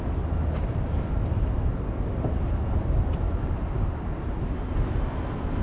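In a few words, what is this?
ambient noise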